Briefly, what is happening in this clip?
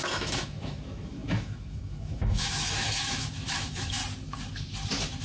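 Metal spoon clinking and scraping against a stainless steel saucepan as butter is stirred into milk.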